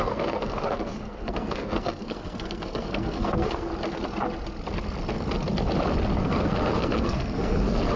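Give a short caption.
Mountain bike riding down a wet trail: steady tyre noise with frame and drivetrain rattle, broken by sharp knocks over bumps, under gusting wind noise on the microphone.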